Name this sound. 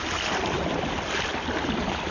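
footsteps in water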